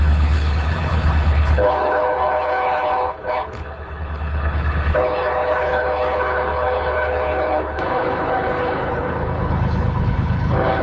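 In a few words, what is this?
train horn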